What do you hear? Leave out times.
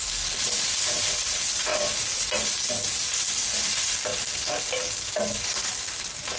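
Food sizzling in hot oil in a frying pan, with a spatula stirring and scraping against the pan now and then.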